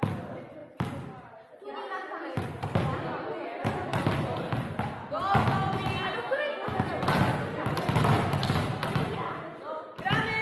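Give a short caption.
Volleyballs being struck by hand and bouncing on a sports-hall floor, in many irregular sharp hits from several players at once.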